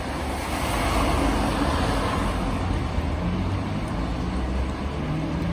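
Low, steady rumble of road traffic, swelling for a couple of seconds shortly after the start as something passes.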